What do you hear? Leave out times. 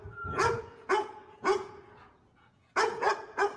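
A large chained dog barking.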